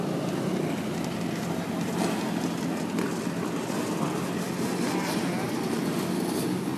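Engines of a group of dirt bikes and quad ATVs running together as they ride up the street, a steady drone.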